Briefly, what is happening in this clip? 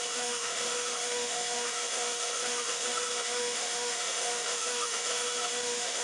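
Vacuum cleaner motor spinning up with a rising whine. It runs steadily, whining over a rush of air.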